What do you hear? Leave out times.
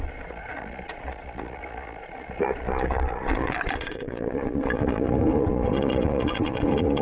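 Muffled underwater noise heard through a GoPro's waterproof housing on a fishing line: a steady hum with scattered sharp clicks and knocks.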